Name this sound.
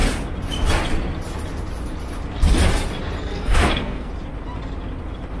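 bus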